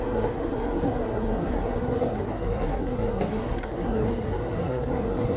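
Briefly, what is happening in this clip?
A diesel local train running at speed, heard from inside the passenger car: a steady rumble of wheels on rails with a constant whine.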